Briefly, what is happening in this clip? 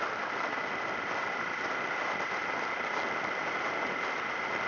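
Steady wind rush over a helmet-mounted action camera as a Suzuki SV650S motorcycle cruises at an even speed, with a faint steady whine under the noise.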